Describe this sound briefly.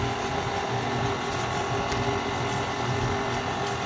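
KitchenAid stand mixer running steadily, its motor humming as the beater turns the dry bread ingredients in the steel bowl.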